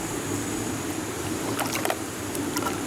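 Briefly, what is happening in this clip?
Steady outdoor background hiss.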